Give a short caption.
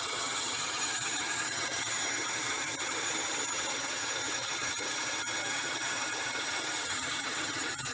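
Handheld embossing heat tool blowing steadily, a fan's rush with a high whine, as it melts silver embossing powder on a card.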